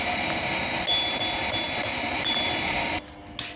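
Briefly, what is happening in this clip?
Light hammer taps on hot steel on an anvil, in quick runs of several blows over a steady hum.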